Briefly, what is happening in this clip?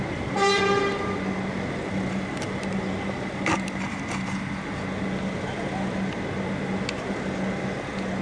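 Steady low engine hum over street noise.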